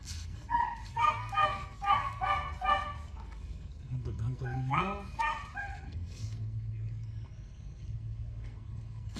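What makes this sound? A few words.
dog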